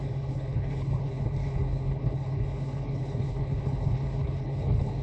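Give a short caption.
Steady low mechanical hum.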